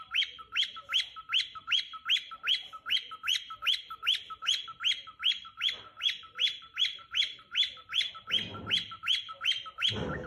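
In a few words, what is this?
cockatiel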